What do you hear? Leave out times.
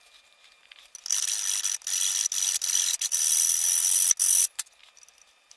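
Hand file rasping back and forth in a rectangular cutout in a thin sheet-metal enclosure, enlarging the hole to fit a power inlet.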